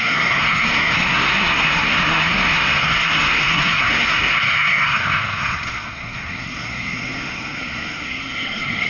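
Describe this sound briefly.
Motorcycle engine running on the move, its revs rising and falling several times.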